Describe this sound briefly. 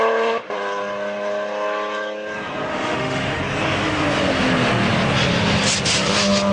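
BMW S50B32 3.2-litre inline-six of an E36 M3 GTR race car running hard at high revs: the pitch climbs again and again, broken by short drops that are typical of upshifts through its sequential gearbox.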